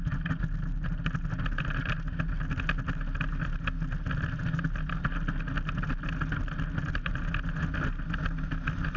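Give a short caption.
Steady, loud noise of a bobsleigh running down an ice track at speed: steel runners on the ice and air rushing past the sled.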